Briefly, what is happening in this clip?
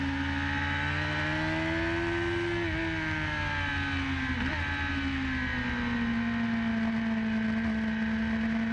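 BMW S1000RR inline-four engine running hard at high revs.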